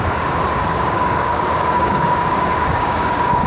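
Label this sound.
traffic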